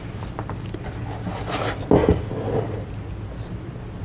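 Light handling noise of a hand-held cluster of Christmas ornament balls being moved and pressed into place, with a few small clicks and a short knock about two seconds in.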